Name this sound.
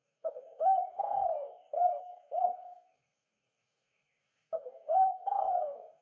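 dove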